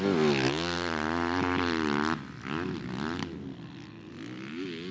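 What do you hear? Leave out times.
Motocross dirt bikes running laps on a track, their engines revving up and down through the gears as they pass one after another.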